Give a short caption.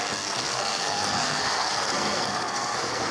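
A few clicks.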